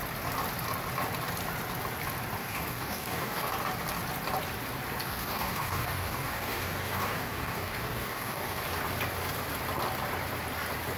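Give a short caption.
Steady rain falling on the yard, with scattered louder drops striking a hard surface close by.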